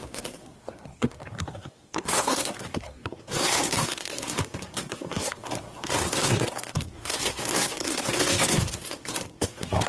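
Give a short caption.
Plastic bags and food packaging rustling and crinkling as they are rummaged through, with scattered clicks and knocks of things being moved.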